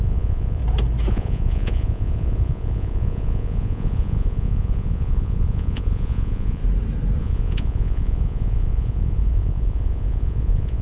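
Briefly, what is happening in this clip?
Steady low rumble inside the cabin of a 2021 Lada Niva Travel driving slowly on a snow-covered road: engine and tyre noise.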